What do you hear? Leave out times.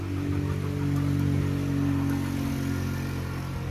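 A motor engine running steadily.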